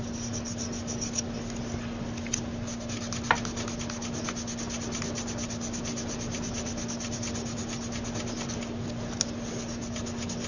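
320-grit sandpaper rubbed in quick, even back-and-forth strokes, several a second, over a Silverite metal Dukoff saxophone mouthpiece. This is the smoothing stage, working out the scratches left by the coarser 220 grit.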